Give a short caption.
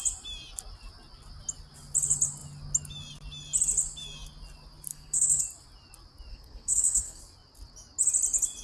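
Birds chirping over a steady high insect drone.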